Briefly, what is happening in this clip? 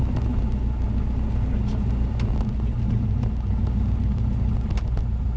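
Cessna 172M's four-cylinder Lycoming engine and propeller running at low power, a steady drone heard inside the cockpit.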